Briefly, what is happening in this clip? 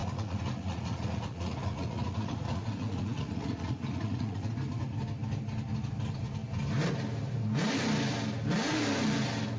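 V8 engine running through an open 3-inch catted X-pipe with no mufflers: a loud, steady idle.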